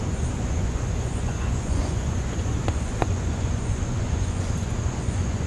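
Steady, high-pitched chorus of insects trilling, over a low rumble of outdoor noise, with two faint ticks about two and a half seconds in.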